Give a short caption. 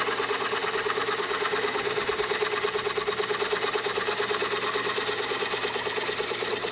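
A drill press drives a hole saw into a wooden block, making a steady, loud cutting sound over the motor's hum. The cut breaks out through the side of the block, so the sawdust clears as it cuts.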